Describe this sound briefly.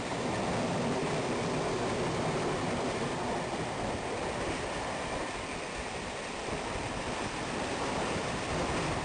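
Passenger train pulling out of a station and gathering speed, heard from the train itself.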